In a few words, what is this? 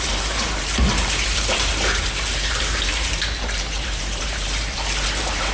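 water tap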